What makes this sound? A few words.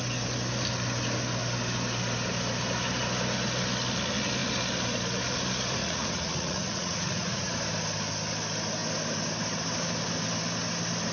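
mower engine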